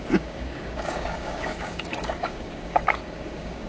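A person drinking water from a plastic water bottle: sips and swallows with a few short clicks.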